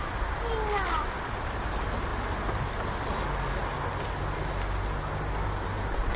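Steady high-pitched chirring of insects in summer grass, over a low steady rumble.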